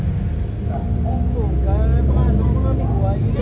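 Onlookers' voices calling out over a steady low rumble, with the voices thickening from about half a second in and the rumble swelling around the middle.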